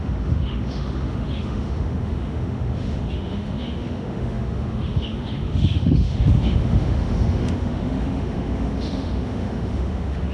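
Small birds chirping in short, scattered calls over a steady low background rumble of outdoor noise, which swells briefly about five and a half seconds in.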